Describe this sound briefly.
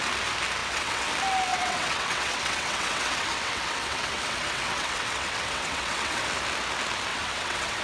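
Strings of firecrackers going off in a dense, continuous crackle.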